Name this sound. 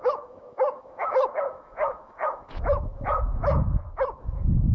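dog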